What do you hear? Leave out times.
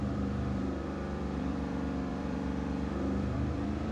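Junkyard 4.8L LS (LR4) V8 on an engine dyno, fitted with a Brian Tooley Racing Truck Norris NSR cam on its old stock low-lift valve springs.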